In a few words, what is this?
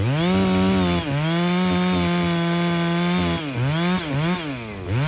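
chainsaw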